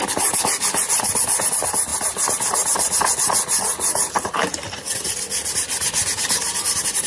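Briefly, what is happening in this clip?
Hand-sanding the hull of a small remote-control boat with sandpaper.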